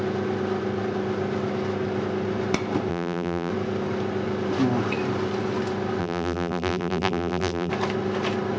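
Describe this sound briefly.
Wooden spoon stirring bow-tie pasta and sauce in a pan, with scattered knocks and scrapes of the spoon against the pan, over a steady two-tone hum from a kitchen appliance.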